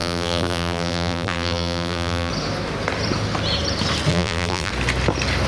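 Footsteps on pavement over street noise, with a low rumble of traffic that grows louder about four seconds in.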